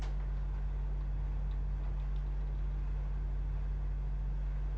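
Steady low background hum with a faint click just after the start.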